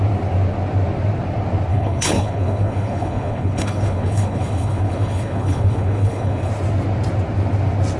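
Kitchen handling sounds while a gujia is filled and pressed in a plastic gujia mold: one sharp click about one and a half seconds in, then a scatter of light clicks and rustles, over a steady low hum.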